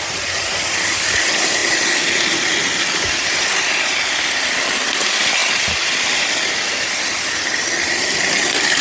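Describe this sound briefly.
Toy model train running on its track: a steady whirring hiss with rattle from the wheels on the rails. It swells and fades as the train passes close on each lap, with a few sharp clicks.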